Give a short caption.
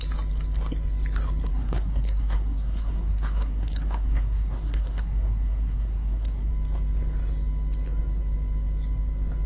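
Close-up chewing and wet mouth sounds of someone eating soft beef bone marrow.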